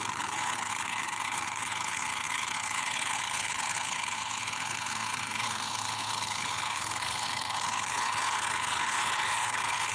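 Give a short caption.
Two-stroke gasoline engine of a 60-inch Bonzi Sports Epic RC speedboat with Arrow Shark sterndrives, running at a steady speed.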